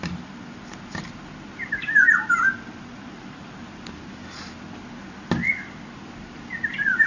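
Black-naped oriole calling at close range: two short phrases of bending whistled notes, about five seconds apart. Between them come a few sharp taps, its bill knocking on the window glass.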